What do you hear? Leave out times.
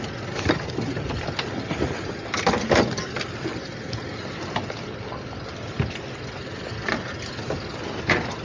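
Irregular knocks and clunks from work on two boats tied side by side, crew moving gear and lines on deck, over a steady rushing background.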